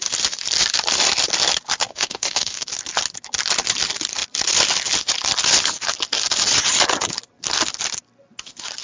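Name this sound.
foil wrapper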